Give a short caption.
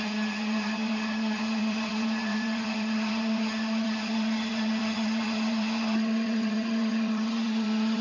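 Electric random orbital sander running with a steady hum.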